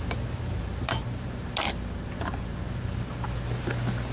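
A metal spoon clinking and tapping while minced garlic is scooped from its jar into the marinade: a few sharp clinks, the loudest just under two seconds in, then lighter taps.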